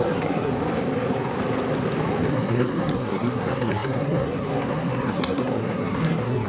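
Racing jet skis running hard, their engine whine wavering up and down in pitch as they turn around the buoys.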